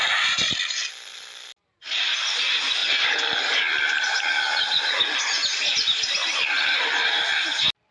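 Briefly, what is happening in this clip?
A string of separate animal sound clips cut one after another.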